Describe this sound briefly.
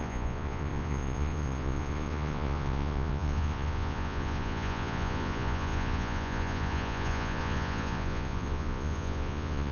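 City street traffic: a steady din of road noise and engines.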